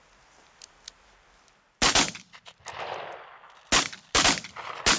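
About five pistol shots fired at a range. A quick pair comes about two seconds in, then three more over the next second and a half, each a sharp crack with a short echo trailing after it.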